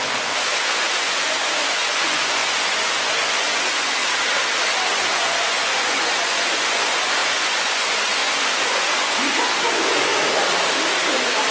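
A steady, even hiss, with faint voices of people talking in the background, clearest about ten seconds in.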